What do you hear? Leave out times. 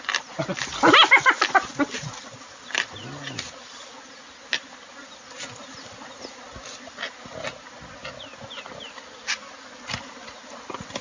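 Spotted hyenas growling low at each other as they feed on a giraffe carcass.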